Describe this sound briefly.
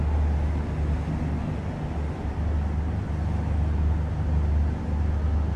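Steady low rumble with an even rushing noise, the running noise of a ship under way.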